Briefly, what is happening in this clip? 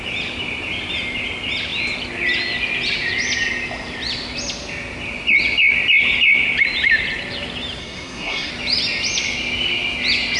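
Birds chirping and singing in clusters of rapid repeated notes, on and off throughout.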